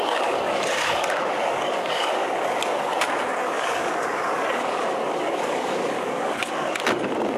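Skateboard wheels rolling over the ground at speed, a loud, steady rumble with a few sharp clicks along the way.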